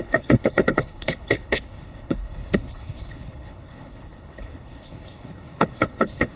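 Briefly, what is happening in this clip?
Cleaver chopping food on a wooden cutting board.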